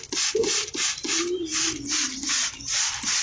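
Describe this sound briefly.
Plastic trigger spray bottle being pumped over plant leaves.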